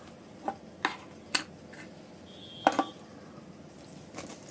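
Small plastic toy kitchen pieces, a toy pot lid among them, being handled and set down on a table: about five light, sharp clicks, the loudest nearly three seconds in.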